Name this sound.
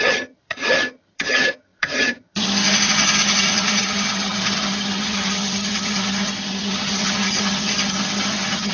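file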